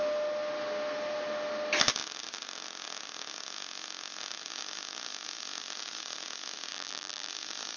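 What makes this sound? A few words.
MIG welder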